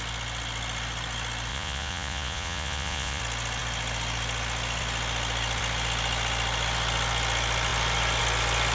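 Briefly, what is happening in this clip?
Massey Ferguson 265 tractor's four-cylinder diesel engine working steadily under load while pulling a three-furrow plough.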